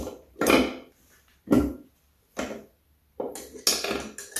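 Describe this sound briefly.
Irregular metallic clinks and knocks as a Honda YS1 B-series transmission's gear shafts and shift forks are handled and fitted into the aluminium case, some with a short ring, with quiet gaps in between.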